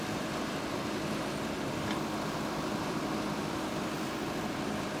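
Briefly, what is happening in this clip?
JCB 3DX backhoe loader's diesel engine running steadily under digging load.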